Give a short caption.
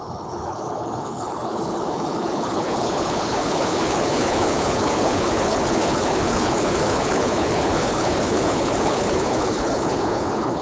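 RC model jet's small gas turbine engine running on the ground.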